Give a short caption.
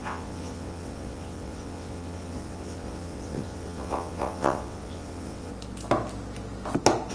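Steel seal-carving knife cutting into a stone seal face in short, separate scraping strokes.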